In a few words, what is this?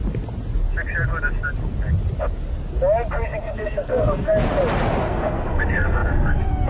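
siren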